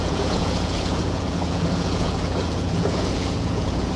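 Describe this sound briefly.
Sailing yacht under way with its sails down, a steady low engine hum under continuous wind and water noise.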